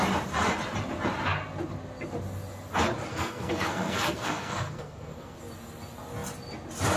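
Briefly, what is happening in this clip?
Tracked CAT excavator running, a steady whine over the engine as the boom and tiltrotator bucket move.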